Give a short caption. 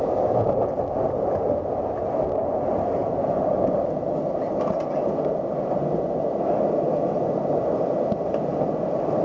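Hurricane wind blowing hard against the building, a steady loud rushing noise heard from inside a room.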